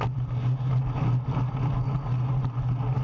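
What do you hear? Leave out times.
Strong wind buffeting the microphone of a bicycle-mounted camera while riding: a loud, steady low rumble with scattered faint clicks.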